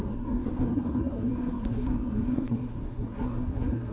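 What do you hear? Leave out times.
Cyclocross bike ridden over dirt and sand: a steady rumble of tyres and wind with occasional rattling knocks from bumps.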